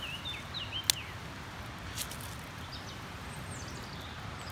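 Small campfire of sticks crackling under the grill, with a few sharp pops: the loudest about a second in, another about two seconds in. A bird chirps during the first second, over steady outdoor background noise.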